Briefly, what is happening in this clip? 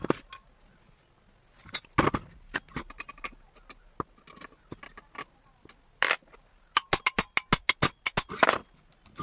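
Small metal parts and hand tools clinking and knocking as a water pump is put back together.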